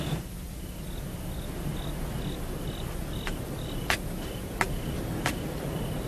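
Crickets chirping faintly, short high chirps about twice a second. In the second half there are four soft clicks about two-thirds of a second apart.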